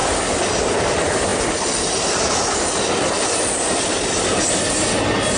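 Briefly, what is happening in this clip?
A freight train passing, with a diesel locomotive's multi-note air horn blowing three blasts.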